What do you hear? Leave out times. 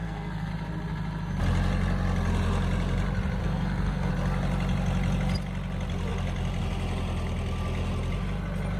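Komatsu D20P bulldozer's diesel engine running steadily. Its loudness shifts abruptly up and down several times.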